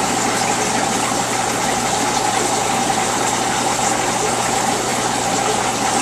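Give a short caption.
Aquarium water pump running steadily and circulating the tank water: a constant rushing hiss with a low hum and a steady mid-pitched tone, unchanging throughout.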